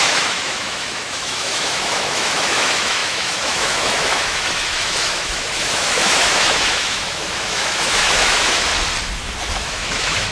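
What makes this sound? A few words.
waves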